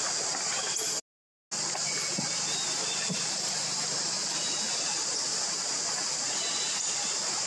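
Steady high-pitched insect drone, with a few faint clicks; it drops out completely for about half a second near a second in.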